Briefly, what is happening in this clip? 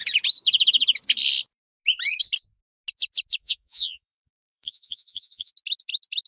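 European goldfinch of the large 'Major' type singing.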